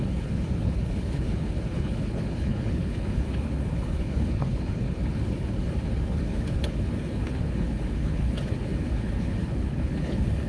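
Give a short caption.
Steady low rumble of an Airbus A380's engines and rushing air, heard inside the cabin during the climb after takeoff.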